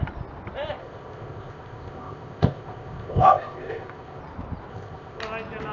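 Players' shouts on a football pitch, the loudest a short call about three and a half seconds in, with a football kicked once, a sharp thud a little before it.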